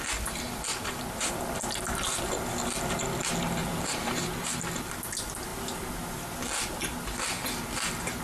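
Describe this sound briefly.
Close-miked chewing of crunchy raw salad (iceberg lettuce and red cabbage), a steady run of irregular wet crunches and crackles.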